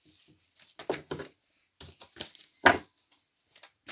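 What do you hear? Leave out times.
Tarot cards being handled on a table: a series of short rustles and snaps of the card stock.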